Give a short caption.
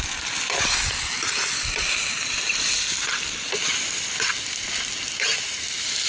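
Chicken pieces sizzling in a black kadai, with a metal spoon scraping and clinking against the pan as it is stirred: a steady frying hiss broken by sharp clicks of the spoon.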